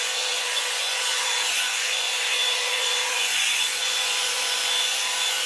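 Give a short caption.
Revlon 2-in-1 hot-air brush dryer running steadily: rushing air over a steady motor whine as it is drawn through wet hair.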